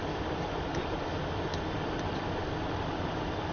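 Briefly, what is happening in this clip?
Steady rushing noise of a Cessna Citation's twin turbofan engines and airframe, heard inside the cockpit, as the jet rolls along the runway.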